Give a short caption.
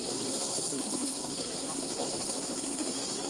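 Steady hissing outdoor background noise, even throughout with no distinct events.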